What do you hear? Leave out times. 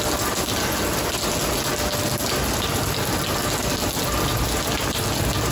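Steady heavy rain falling on a wet tiled floor and garden plants, with many close drops splashing on the tiles.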